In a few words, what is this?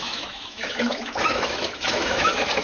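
water tap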